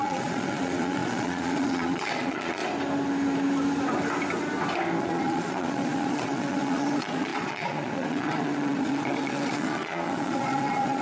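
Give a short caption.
Caterpillar 320D hydraulic excavator working.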